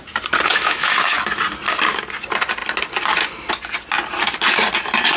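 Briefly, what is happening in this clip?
Hands handling and opening a cardboard pen pack of fineliners, with crinkling, rustling and sharp little clicks and taps.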